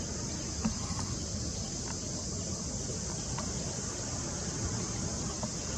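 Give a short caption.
Steady high-pitched drone of an insect chorus, with a few faint ticks scattered through it.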